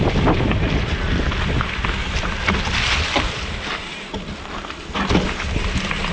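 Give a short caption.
Mountain bike, a Yeti SB115 on Maxxis Minion DHR tires, riding dirt singletrack: wind buffets the handlebar-mounted camera's microphone over the tires rolling on the trail, with scattered clicks and rattles from the bike over bumps.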